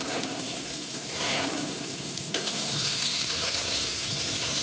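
Chicken pieces, peas, carrots and jalapeno slices sizzling steadily in butter and oil on a hot flat-top griddle. A metal spatula knocks once on the griddle about two and a half seconds in.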